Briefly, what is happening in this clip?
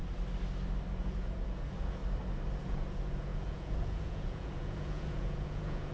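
A car driving slowly along a rough dirt track: steady engine hum under a continuous low rumble from the tyres on the gravel.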